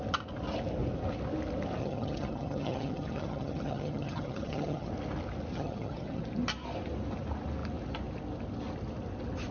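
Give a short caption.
A large karahi of kala bhuna curry simmers and is stirred with a long metal spatula.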